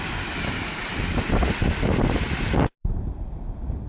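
Water pouring over a dam's curved spillway weirs: a steady rushing noise, with wind buffeting the microphone in gusts during the second half. It cuts off suddenly about three seconds in, leaving only faint background noise.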